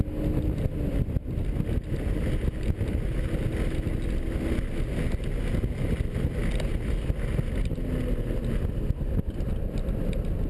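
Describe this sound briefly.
2003 BMW 330i's 3.0-litre straight-six engine under hard driving, heard from inside the cabin over heavy road and wind rumble.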